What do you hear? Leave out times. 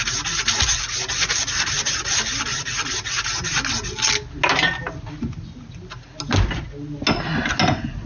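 A strip of 180-grit sandpaper is worked rapidly back and forth around the crankshaft journal of a Tecumseh 8 HP Snow King engine, rubbing out the scoring.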